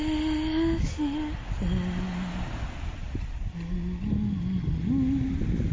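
A woman humming a slow tune without words, in long held notes that step between pitches, with a low wind rumble on the microphone underneath.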